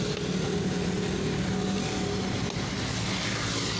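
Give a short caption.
Steady roadside traffic noise with a vehicle horn sounding briefly, and a few short sharp clicks.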